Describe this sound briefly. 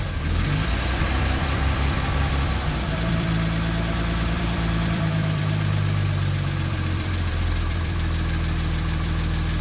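1951 Studebaker Champion's flathead straight-six cold-started through a makeshift exhaust with a Corolla muffler.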